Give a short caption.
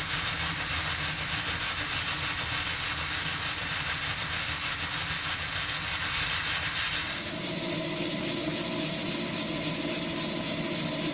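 Stuart Twin launch model steam engine, a small twin-cylinder engine, running steadily and fast on steam, a continuous mechanical running sound.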